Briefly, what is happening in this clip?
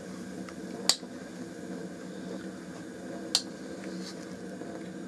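A portable gas cooker runs with a steady hum under a pot of vinegar, brazilwood chips and alum that is being boiled down for wood stain. Five sharp clicks cut through it, two of them close together.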